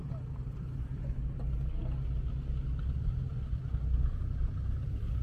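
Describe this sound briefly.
A steady, low engine drone running without change, with faint voices in the background.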